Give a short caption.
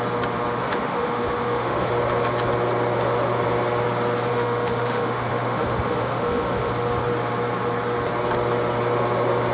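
Steady low workshop hum, with a few faint ticks and light scratches from a pen marking out an outline on a walnut gunstock forend.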